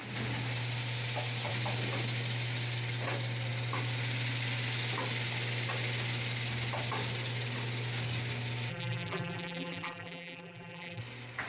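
Electric garage door opener driving the door down: a steady motor hum with clicks and rattles from the door and track, the motor dropping off about ten seconds in.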